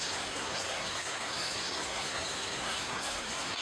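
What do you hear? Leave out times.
Steady rain falling on leaves, with single drops ticking close by and an occasional sharper drop hit. A few short bird chirps come through the rain now and then.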